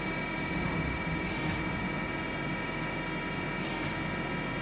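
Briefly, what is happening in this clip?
INDEX ABC CNC lathe running: a steady whine of several held tones from the spindle and axis drives over a constant low hum.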